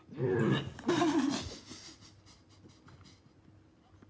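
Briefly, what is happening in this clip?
A woman gagging on a mouthful of oyster.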